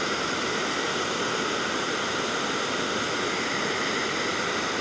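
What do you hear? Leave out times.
Steady rushing of river water pouring down a small cascade, an even noise that holds without a break.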